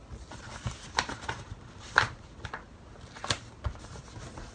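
Calendar-page wrapping paper being handled and folded around a book: faint rustling with a few short paper crinkles.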